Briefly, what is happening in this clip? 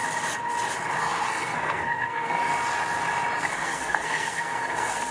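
Small upright belt sander running with a steady whine.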